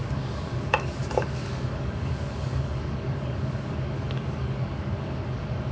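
Steady low background hum, with two faint clicks a little over half a second in.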